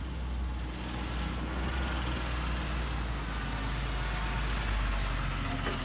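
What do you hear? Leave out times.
Garbage truck's diesel engine running.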